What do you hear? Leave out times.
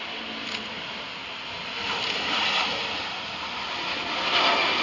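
Airbus A330 airliner's twin jet engines at takeoff thrust as it lifts off and climbs away.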